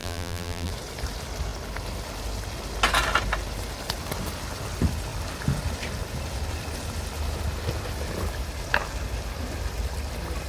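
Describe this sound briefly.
Fish curry simmering in a steel karahi over a wood fire, a steady sizzling hiss with scattered pops.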